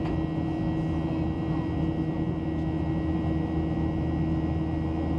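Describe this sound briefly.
Cabin noise inside a Boeing 737-800 climbing after take-off: the steady drone of its CFM56 jet engines and the airflow, with a few steady humming tones and a thin high whine.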